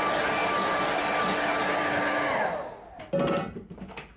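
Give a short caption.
Handheld hair dryer blowing hot air on a wet watercolour painting to dry it: a steady rush of air with a motor whine.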